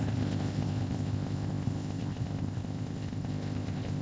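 An engine running steadily: a low drone with a fast, even pulse.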